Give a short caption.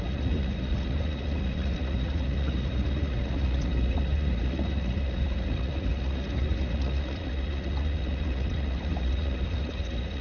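Kayaks under way across choppy lake water: a steady low rumble of wind and water noise, with a faint steady high whine running through it.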